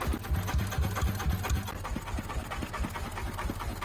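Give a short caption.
Single-cylinder 24 hp diesel engine of a công nông three-wheeled truck idling with a steady, rapid chugging.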